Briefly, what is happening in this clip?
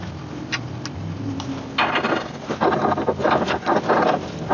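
Black steel pipe fittings and hand tools clinking and knocking against metal as the fittings are handled and threaded together at a bench vise. A few sharp clicks come first.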